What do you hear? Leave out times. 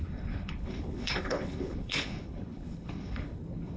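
Small metallic clicks and taps of a hex key turning stainless button-head Allen screws out of a motorcycle clutch cover.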